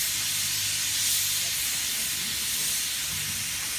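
Steam locomotive blowing off steam: a loud, steady hiss that starts suddenly just before and holds, over a low steady hum.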